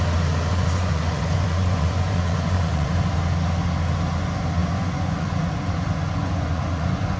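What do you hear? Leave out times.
Shantui crawler bulldozer's diesel engine running steadily under load.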